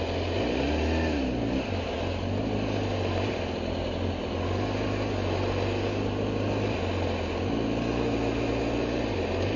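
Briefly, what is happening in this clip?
A motor vehicle's engine running, its pitch rising and falling several times as it is revved and eased off.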